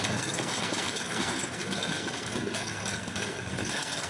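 Hazara Express passenger train running, a steady mechanical noise with rattling.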